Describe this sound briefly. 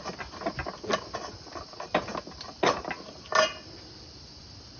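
Tongue-and-groove pliers and steel U-joint parts clicking and knocking as a bearing cup is worked out of a driveshaft yoke: a handful of sharp metal clicks with quieter ticking in between. The U-joint is worn, the one found to be bad.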